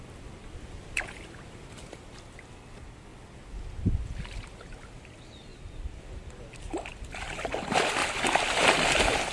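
Tilapia caught in a cast net thrashing and splashing in shallow water as the net is pulled to the bank. The first part holds only faint water sounds and a few small knocks from handling the net; the splashing starts about three-quarters of the way through and quickly grows loud.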